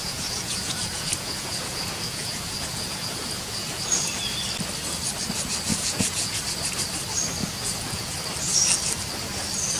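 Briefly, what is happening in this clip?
Insects chirring steadily, with a few short bird chirps, and now and then a soft knock of a knife blade against a wooden cutting board as food is sliced.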